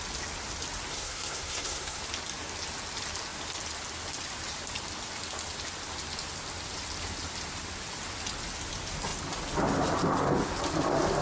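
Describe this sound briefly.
Heavy rain pouring down and splashing on pavement and grass: a steady hiss with many fine drop strikes.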